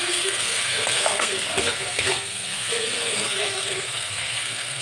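Onion-tomato spice masala sizzling in a metal kadai as a spatula stirs and scrapes it against the pan, with a few sharper scraping strokes in the first half. It is the masala being fried (bhuna) until the tomatoes break down.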